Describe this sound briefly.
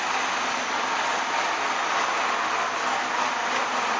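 Steady city street noise on a rain-wet road: traffic and tyres hissing on wet pavement in an even, unbroken wash of sound.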